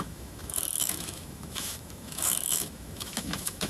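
Correction tape roller drawn across a paper planner page, laying tape over printed text: two faint scratchy strokes, one about a second in and one about two and a half seconds in, with a few small clicks from the dispenser.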